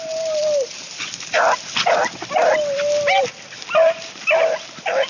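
A pack of hunting beagles giving tongue: two long drawn-out bays, with short, sharp yelps from several hounds between and after them. It is the cry of a hound pack working a scent.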